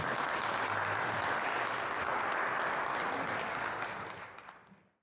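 Congregation applauding with dense, rapid clapping. It fades out over the last second or so.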